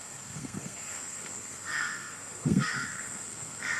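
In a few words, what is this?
crow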